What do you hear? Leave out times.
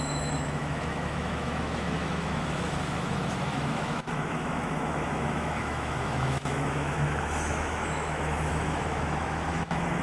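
Busy city street traffic.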